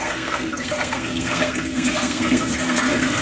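A thin stream of water pouring into the empty center chamber of a glass sump tank and splashing on its glass bottom, growing gradually louder.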